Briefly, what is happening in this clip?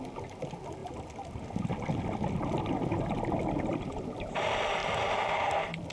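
Scuba diver breathing through a regulator, heard underwater through a camera housing.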